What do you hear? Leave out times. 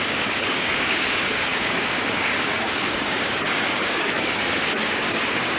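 Small cascade on a mountain trout stream pouring into a pool: steady rushing water.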